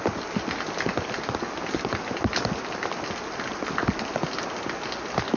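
Heavy rain downpour: a steady hiss of rain, with individual drops landing close by as many irregular sharp taps.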